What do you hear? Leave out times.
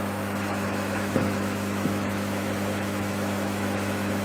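Steady electrical mains hum with a low hiss behind it.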